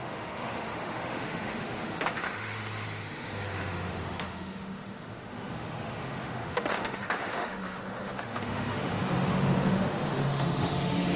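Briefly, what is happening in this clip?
Road traffic passing: cars and trucks go by.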